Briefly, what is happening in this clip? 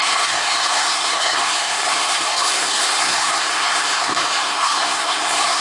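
Chicken, onion, tomato and bell pepper with freshly added garlic frying in oil in a kazan, a steady sizzle as the pot is stirred.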